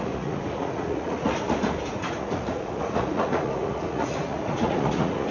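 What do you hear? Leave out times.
Ichibata Electric Railway train running at speed, heard from inside the carriage: a steady rumble of wheels on rails with clickety-clack over the rail joints.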